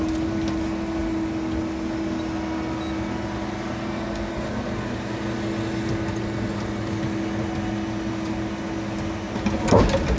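Timber truck's engine and loader-crane hydraulics running with a steady hum. About nine and a half seconds in there is one loud thud as the grapple sets a bundle of wooden timber mats down on the load bed.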